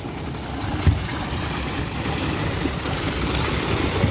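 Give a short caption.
Shoal of fish thrashing and splashing in a purse seine hauled up against a boat's hull, a steady rush of churning water with a low rumble underneath.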